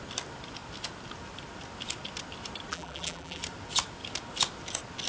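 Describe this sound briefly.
Small plastic clicks and light rattles of a LEGO Technic model being handled, its steering gears and wheels turned by hand.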